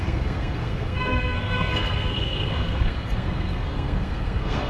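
Steady road-traffic rumble with a vehicle horn sounding for about two seconds starting a second in, and another short horn near the end.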